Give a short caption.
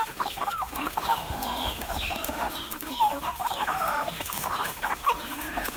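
Chickens clucking, many short calls overlapping.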